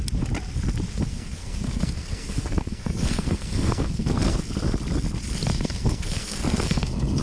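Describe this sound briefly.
Mountain bike descending a dirt downhill trail at speed: heavy wind buffeting on the microphone over the rumble of knobby tyres on dirt, with frequent short rattles and knocks from the bike as it hits bumps and roots.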